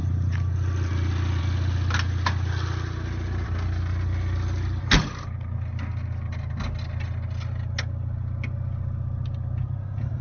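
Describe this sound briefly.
Honda TN-V kei truck's 360cc two-cylinder engine idling steadily. A few sharp knocks sound over it.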